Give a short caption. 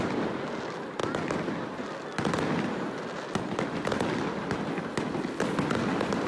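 Aerial fireworks bursting overhead in quick succession: a string of sharp bangs over continuous crackling.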